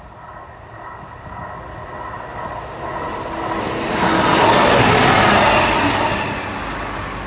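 A railway track tamper passes on the rails. Its rumble and wheel noise build up, are loudest about four and a half seconds in, then fade away as it recedes.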